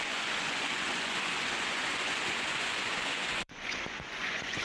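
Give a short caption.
Steady rush of a shallow stream running over stones.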